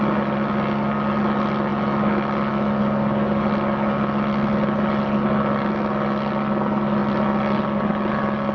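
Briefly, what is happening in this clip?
Helicopter hovering with its rotor and turbine running steadily at a constant pitch.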